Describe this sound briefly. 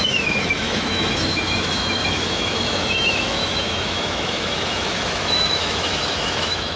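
Amtrak Superliner passenger cars rolling past and away, their wheels squealing in high, wavering tones over the rumble and clatter of the train.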